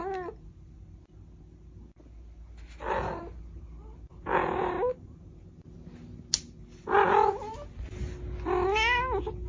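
Domestic cat meowing repeatedly, about six separate calls, the later ones louder and longer with a wavering pitch.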